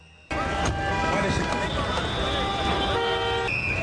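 Busy city street traffic with several car horns honking in long held tones over crowd voices, cutting in suddenly about half a second in after a brief silence.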